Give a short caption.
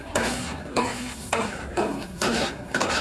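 Two metal spatulas scraping and clanking on a large hot tawa griddle, chopping and mixing sizzling chicken kabab and masala.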